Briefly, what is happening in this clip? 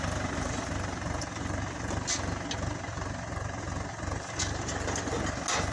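Tractor engine running steadily as it pulls a seed drill through the soil.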